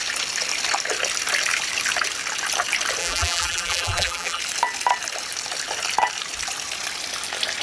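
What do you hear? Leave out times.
Thin stream of water from a bamboo spout trickling and splashing into a stone water basin, with a few soft low thumps and light clicks.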